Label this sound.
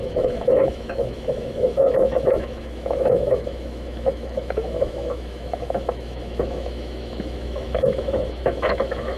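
underwater clicking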